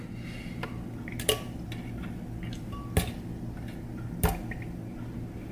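Strawberries plopping one by one into almond milk in a glass blender jar, a few soft, spaced-out plops and knocks, with a louder clatter near the end.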